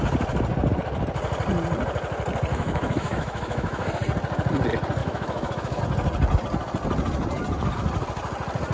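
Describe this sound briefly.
Motorcycle engine running steadily as the bike rides along a rough dirt track, with a continuous low rumble.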